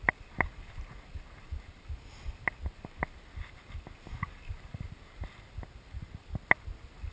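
Rigid singlespeed 29er mountain bike jolting over bumpy grass: irregular sharp rattling clicks and knocks over low rumbling thumps, with one louder knock about six and a half seconds in.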